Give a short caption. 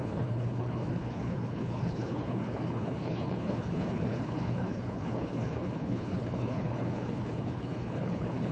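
Running noise of a Taiwan High Speed Rail Shinkansen-type train at speed, heard inside the passenger cabin: a steady rush with a low hum underneath that does not change.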